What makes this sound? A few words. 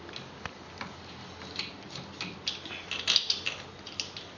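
metal parts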